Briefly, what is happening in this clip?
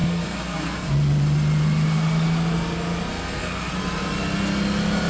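Porsche 718 Cayman GT4 Clubsport's flat-six engine under hard throttle, heard from inside the car.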